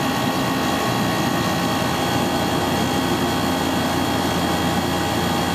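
York heat pump outdoor unit running: the condenser fan and compressor give a steady rushing noise with a few faint steady hum tones. The main contactor is held in through an added 24-volt relay.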